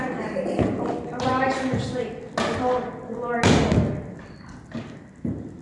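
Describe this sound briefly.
Young children's voices making sounds without clear words.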